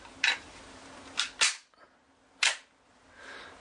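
Sharp metallic clicks of a Ruger 22/45 Lite .22 pistol being handled as it is cleared, the action and the empty magazine clicking. There are about five clicks, the loudest a close pair about one and a half seconds in.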